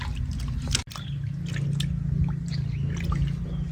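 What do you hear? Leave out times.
Water splashing and dripping in a metal basin as a baby monkey is washed by hand and water is scooped over its fur, in many small irregular splashes and drips.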